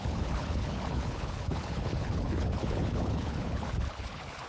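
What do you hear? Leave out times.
Shallow river water running over a stony bed.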